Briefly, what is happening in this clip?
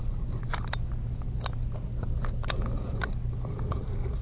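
Raindrops tapping in irregular sharp ticks, a dozen or so scattered through the stretch, over a steady low hum.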